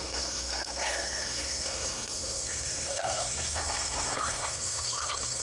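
Steady high-pitched insect chorus, with a few sharp clicks and light rustling as herbs are handled over a wicker basket.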